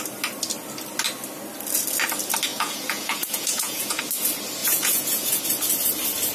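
Mustard and fenugreek seeds sizzling in hot oil in a kadai, a steady hiss broken by frequent sharp pops as the seeds splutter. The pops come more often from about one and a half seconds in.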